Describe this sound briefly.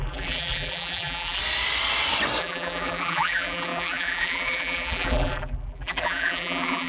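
Traxxas Slash 4x4 RC truck's electric motor and drivetrain whining, the pitch sweeping up and falling back again and again as the throttle is worked on tarmac.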